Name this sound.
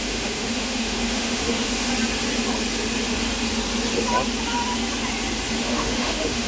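steam locomotive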